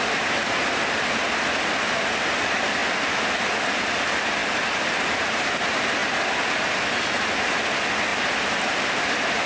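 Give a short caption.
Heavy rain falling, a loud steady hiss with no let-up.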